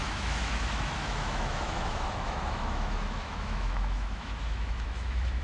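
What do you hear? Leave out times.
Steady city traffic noise: cars and buses driving on a wet, slushy road, with a deep low rumble under a hiss of tyres.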